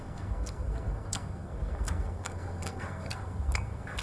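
A person chewing a mouthful of fried egg with soft wet mouth clicks, and a metal spoon now and then clicking against the bowl.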